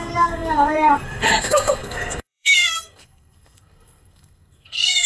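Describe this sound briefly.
Cats meowing.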